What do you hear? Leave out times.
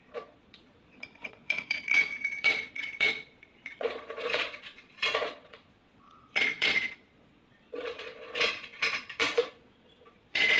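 Ice cubes dropped into a glass tumbler of syrup, clinking against the glass in about six separate bursts, some with a short glassy ring.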